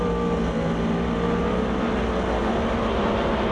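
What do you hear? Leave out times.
Winged Super Sportsman sprint cars racing on a dirt oval, engines running hard as the pack circles.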